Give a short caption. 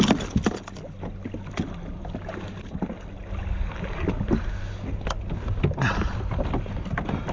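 Yamaha SHO jet ski's engine running steadily on the water, a low even hum, with irregular sharp knocks and splashes of the hull on the chop.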